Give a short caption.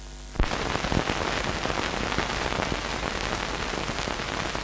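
Steady electrical hum on an old newsreel film soundtrack.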